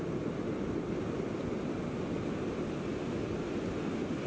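Steady wind rumble buffeting the microphone, mixed with the wash of surf on the beach.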